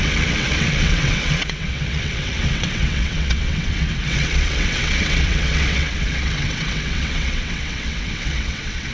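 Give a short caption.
Racing kart engine running hard at speed, heard onboard, with heavy low rumble from wind buffeting the camera microphone.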